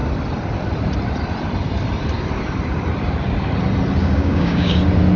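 Street traffic noise, with a vehicle engine growing louder over the last two seconds as it draws nearer.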